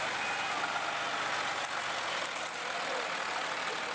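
A vehicle engine running steadily at low revs, with faint voices mixed in.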